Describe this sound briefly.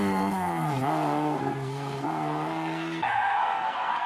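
Lada Classic-series rally car's four-cylinder engine revving hard, its pitch climbing and dropping again and again through gear changes and lifts for corners, with tyre noise as it slides on the loose stage surface.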